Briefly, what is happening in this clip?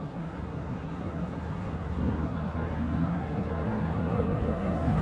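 Diesel passenger train running along the platform.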